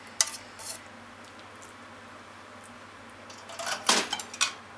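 Wooden chopsticks tapping and scraping against a metal frying pan a few times as the stir-fry is pushed out into a bowl, then, about four seconds in, a louder clatter of metal as the pan is put down.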